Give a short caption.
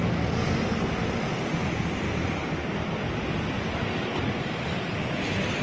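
Steady road traffic noise from cars and scooters on a busy city street, an even rumble without distinct events.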